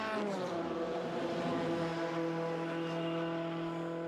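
Formula 3 race car engine coming off the throttle as the car pulls into the pits, its pitch falling through the first second, then running at a steady idle. The car has been brought in because something is wrong with the engine.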